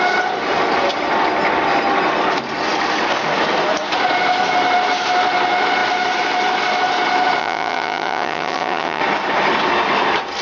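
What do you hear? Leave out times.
Radiator recycling machine running and cutting up scrap air-conditioner radiators.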